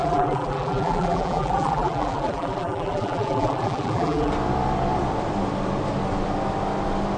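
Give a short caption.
New Flyer Xcelsior XD40 diesel city bus under way, heard from on board: a steady engine drone with a whine that slowly rises and falls.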